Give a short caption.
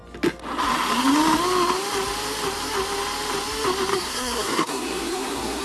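Countertop blender motor starting up and puréeing dried chilies, lemongrass, galangal, onion, garlic and anchovies with water into tom yam paste. Its whine climbs in pitch as it gets up to speed and wavers while the blades chop the coarse ingredients.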